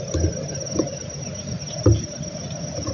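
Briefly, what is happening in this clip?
Night insects, crickets, trilling steadily at two high pitches, with irregular thuds and rustles over them.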